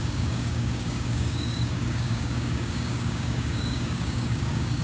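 Steady low hum of a car engine idling, heard from inside the car's cabin.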